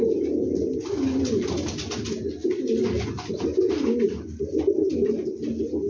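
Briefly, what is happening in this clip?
Domestic pigeons cooing steadily, many calls overlapping into a continuous low burbling chorus.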